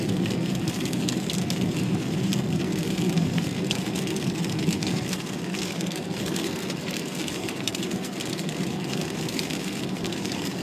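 Heavy rain hitting the windshield and roof of a moving car, heard from inside the car as a dense patter of small drop impacts over a steady low rumble of the car on the wet road.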